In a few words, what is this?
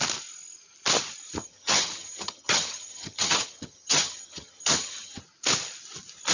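wood chopping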